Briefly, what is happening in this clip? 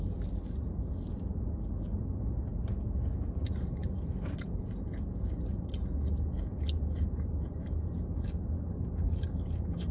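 Close-up chewing of a crispy, breaded Popeyes fried chicken sandwich: many small crunching clicks throughout, over a low steady hum.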